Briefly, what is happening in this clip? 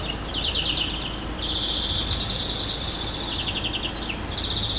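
Outdoor morning ambience of high, rapidly pulsed chirping trills, one short phrase after another with hardly a gap, over a faint steady low hum.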